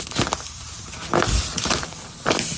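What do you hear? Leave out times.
Plastic wrapper of a squishy toy crinkling and rustling as hands work at it, in short, irregular bursts.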